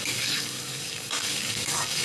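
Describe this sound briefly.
A metal spatula scrapes and knocks against a black kadai while a dry, crumbly mix of zawngtah (stink beans) and dried red chillies is stir-fried over a low sizzle.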